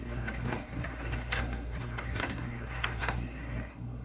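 Small 3D-printed four-legged walking toy driven by an N20 gear motor, walking on a tabletop: faint, irregular light plastic clicks and taps from its gears and feet.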